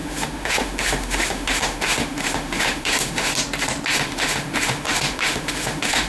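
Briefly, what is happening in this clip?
A tarot deck being shuffled by hand: a long, continuous run of quick papery card clicks.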